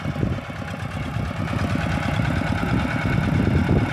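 Kubota single-cylinder diesel engine of a Quick G1000 walk-behind rice-paddy tractor running with a rapid, steady chugging beat. It gets louder about two seconds in.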